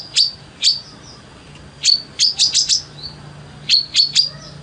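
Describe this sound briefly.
Female brown-throated sunbird (kolibri kelapa) calling in short, rapid bursts of sharp high chirps.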